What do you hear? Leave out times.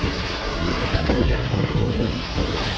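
Ocean surf breaking and washing against lava rock, with strong wind buffeting the microphone in gusts.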